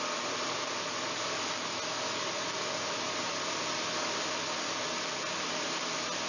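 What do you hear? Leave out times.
AeroTrek A240 light sport aircraft's engine and propeller running at steady power in flight, heard inside the cockpit as an even drone with a steady hiss over it.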